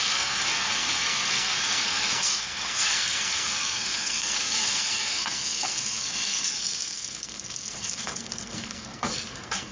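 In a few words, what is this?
frying food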